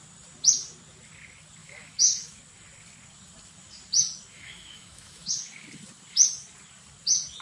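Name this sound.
bird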